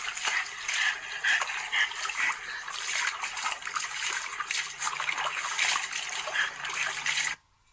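Water splashing and sloshing in a small plastic tub as a small dog splashes about in it, water spilling over the rim. The splashing cuts off abruptly about seven and a half seconds in.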